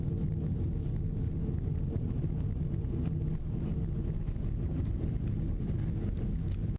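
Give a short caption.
Moving passenger train heard from inside the carriage: a steady, loud running rumble with a few faint ticks.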